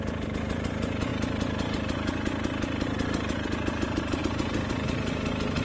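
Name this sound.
dirt bike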